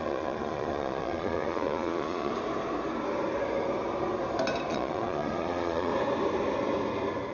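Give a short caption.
Steady rushing roar of a gas burner under a wok of oil, the oil heating for deep-frying.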